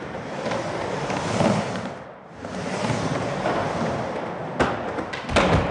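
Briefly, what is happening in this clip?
Skateboard wheels rolling on a wooden ramp.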